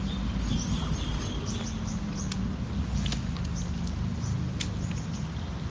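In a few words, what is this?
ambience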